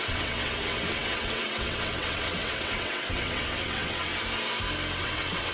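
Electric drill running steadily as it spins a serrated coconut grater head, scraping and shredding coconut flesh with a loud, continuous rasping over the motor's hum. It cuts in suddenly at the start.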